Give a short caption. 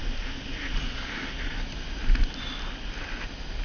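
Penn Senator 12/0 fishing reel clicking and ticking under load as a hooked shark pulls on the line.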